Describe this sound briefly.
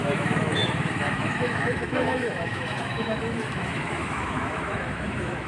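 Busy road traffic: vehicles running past, with short horn toots and people's voices in the background.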